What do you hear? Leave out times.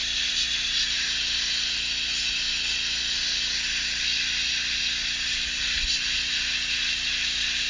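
Pressure washer jet spraying steadily against a boat's surface, blasting off old wrap adhesive, with a steady low hum underneath.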